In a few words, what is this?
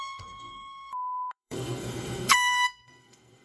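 air horn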